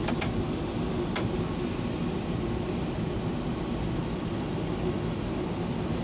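Steady in-flight noise inside the cockpit of a Pipistrel Taurus glider: air rushing past the canopy with a low, even hum. Two sharp clicks come about a half and one and a half seconds in.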